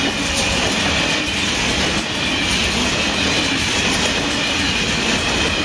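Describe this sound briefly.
Freight train of covered hopper wagons rolling past close by: a steady, loud rumble and clatter of steel wheels on the rails.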